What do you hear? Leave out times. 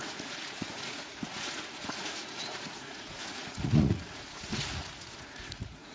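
Footsteps walking down a wet dirt and stone path: irregular crunching steps over a steady hiss.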